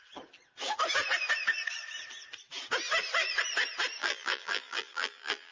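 High-pitched laughter in quick, rhythmic pulses, coming in two long bouts after a brief pause near the start.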